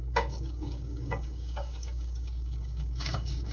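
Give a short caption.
Hot oil crackling and popping in a small electric deep fryer, in irregular bursts of fine crackles.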